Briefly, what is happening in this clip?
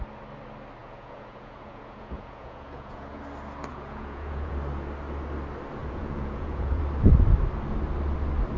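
Mid-1940s Westinghouse Power Aire 16-inch oscillating desk fan (model 16PA2) running on high: a steady motor hum under the rush of air from its Micarta blades.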